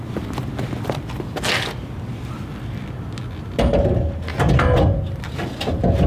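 A welded steel stand for a debris loader set down onto a steel trailer tongue: a sudden loud metal clank about three and a half seconds in, then more clanks with a ringing note as it is shifted into place.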